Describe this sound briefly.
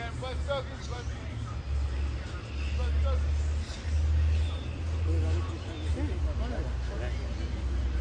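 Street traffic passing a park.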